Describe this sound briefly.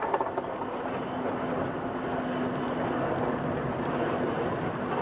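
Vintage electric tram running along its track, heard from on board: a steady rumble of wheels on rails with a low hum.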